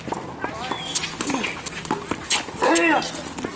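Tennis rally on a hard court: scattered sharp knocks of racket strings hitting the ball and shoes on the court. A loud voice calls out about three seconds in.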